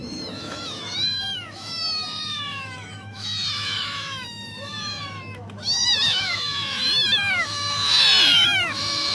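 Several domestic cats meowing over one another in a constant stream of short calls that fall in pitch, louder from about six seconds in, then cut off suddenly near the end.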